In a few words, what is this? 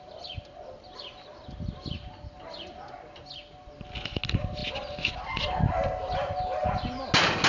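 metal bang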